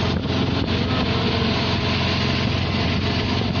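Auto-rickshaw engine running steadily with road noise, heard from inside the open cabin as it drives along.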